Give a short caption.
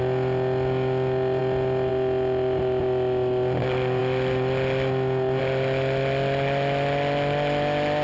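Car engine running hard at high revs on a race track, its pitch slowly climbing under load.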